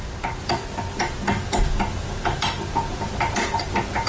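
Loose rear hub on a DuraBlue X-33 pin axle rocked back and forth by hand, clacking metal on metal in quick uneven clicks, about three or four a second. The clicking is the sign of excess play at the hub, which the owner puts down to the pin bolt not being tight enough.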